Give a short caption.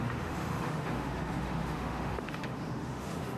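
Road traffic with a motor vehicle engine running close by, a steady low hum.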